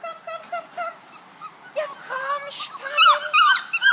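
Litter of young Kuvasz puppies whining and squeaking in short, high, repeated cries, with louder yelps about three seconds in.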